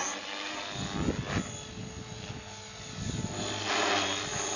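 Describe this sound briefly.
Radio-controlled model helicopter in flight: a steady rotor buzz and high motor whine that shift up and down in pitch as it manoeuvres and passes.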